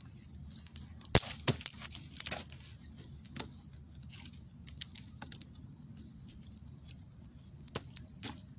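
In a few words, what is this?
campfire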